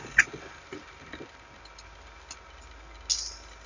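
A few faint clicks from a gimbal-mounted gyroscope being handled, then about three seconds in a short hissing whir as its string is pulled to spin up the rotor.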